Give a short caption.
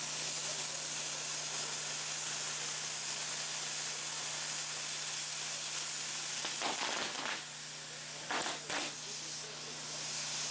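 Fireworks castillo (bamboo fireworks tower) burning: its spark fountains and wheels give off a loud, continuous hiss.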